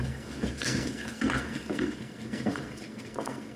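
Webbing rifle sling being threaded through an AR-15's buttstock sling slot: rustling of the strap, with a few light knocks and clicks against the stock, the sharpest about a second in.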